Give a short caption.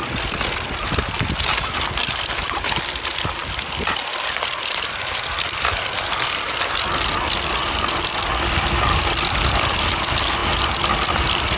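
Hase Kettwiesel Kross recumbent delta trike rolling along rough paths: tyres crunching over gravel and a wooden boardwalk.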